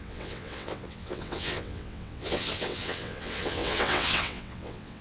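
Sheets of paper rustling as a letter's pages are handled and flipped over, in a few short bouts, the loudest near the middle and about four seconds in.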